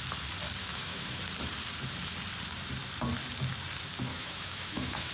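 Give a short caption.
Chopped garlic, onion and crushed dried red chilli sizzling in hot oil in a nonstick frying pan, frying for a dal tempering, with a wooden spatula stirring and scraping and tapping the pan now and then.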